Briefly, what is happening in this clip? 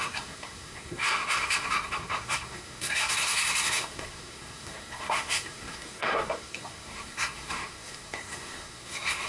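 X-Acto knife slicing along the sides of gouged bassoon cane clamped in a shaper, a series of short, soft scratching cuts. A few sharp clicks stand out among them.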